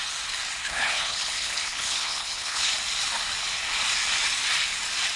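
Spaghetti with bacon sizzling in a cast-iron skillet over a fire while it is tossed with chopsticks, the soy-milk sauce cooking down to coat the pasta. A steady hiss with slight swells as the pasta is turned.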